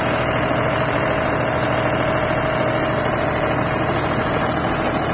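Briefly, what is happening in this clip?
Farm tractor's diesel engine running steadily while its hydraulic tipping trolley lifts to dump a load of soil.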